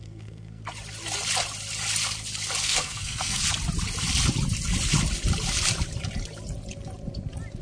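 Water splashing, sloshing and dripping as a cast net is hauled in and shaken in shallow water. It starts about half a second in and dies away near the end.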